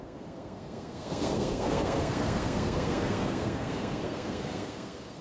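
Ocean surf: a single wave washing in, building over about two seconds and then fading away.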